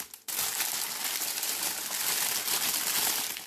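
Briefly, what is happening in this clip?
Clear plastic packaging bag crinkling as hands squeeze, rub and open it around a set of plastic toy kitchen pieces. The crinkling is continuous, with a few brief pauses.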